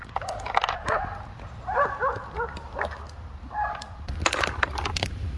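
A dog barking in quick runs of three or four barks, repeated about once a second, over sharp scattered clicks.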